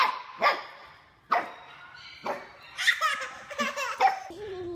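A small puppy barking in short, sharp yaps: four spaced singly over the first two and a half seconds, then a quicker run of barks near the end.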